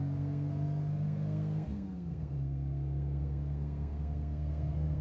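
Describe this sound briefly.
Simca 1100's four-cylinder engine running under load, heard from inside the cabin.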